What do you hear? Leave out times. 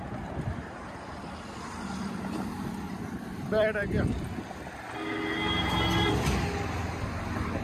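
Road traffic passing close by on a highway bridge, with a bus alongside.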